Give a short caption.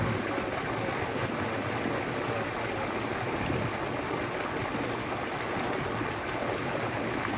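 Irrigation water pouring steadily from a pipe outlet into a channel: a constant rushing, splashing noise with no change in level.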